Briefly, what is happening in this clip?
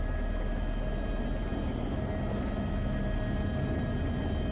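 Airbus H125 helicopter heard from inside its cabin: the rotor and turbine running steadily, with several thin, steady high-pitched whine tones over the low rotor noise.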